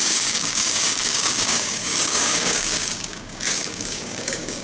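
Clear plastic wrapping crinkling as it is pulled off a candlepin bowling ball. The crinkling is strongest over the first couple of seconds, then comes in a few shorter rustles and grows quieter near the end.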